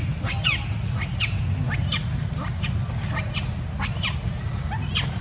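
Macaques giving short, high-pitched squealing calls that sweep down in pitch, about two a second.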